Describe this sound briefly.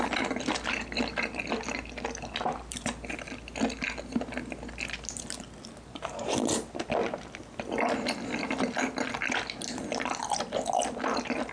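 Close-miked mouth sounds of someone eating spicy tteokbokki with glass noodles: continuous wet chewing and lip smacks.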